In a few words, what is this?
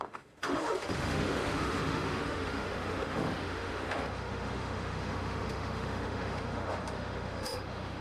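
tractor engine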